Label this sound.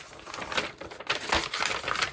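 paper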